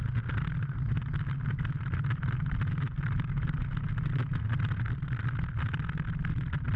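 Steel roller coaster train running fast along its tubular track: a steady, loud rumble of wheels on rail with many quick clicks and rattles, mixed with wind rushing over the front-mounted microphone.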